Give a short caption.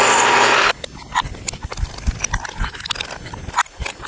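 Light metal clicks and knocks of tools being handled at a milling machine's drill chuck while a bit is changed.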